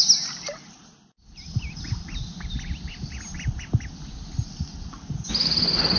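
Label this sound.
rushing water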